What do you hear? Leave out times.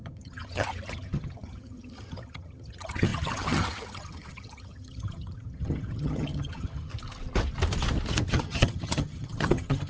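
A small tope shark splashing in the water beside a boat as it is led in on the wire and gripped by the tail.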